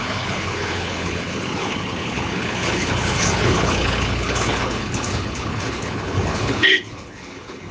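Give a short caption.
Long passenger train hauled by an electric locomotive running past on an elevated track, heard as a steady rumble mixed with road traffic noise and vehicle horns.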